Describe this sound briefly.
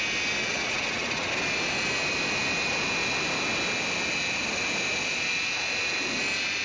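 Align T-Rex 450 Pro electric RC helicopter in flight, heard from a camera strapped under its body: a loud, steady high-pitched whine from the motor and drive, wavering slightly in pitch a few times.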